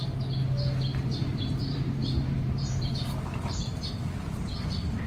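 Small birds chirping, short high chirps about three a second, over a faint low steady hum that stops a little past halfway.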